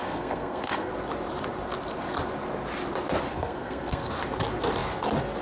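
A blade slitting packing tape along the seams of a cardboard box: a string of short, sharp rasps and clicks about a second apart, with the cardboard flaps pulled open near the end.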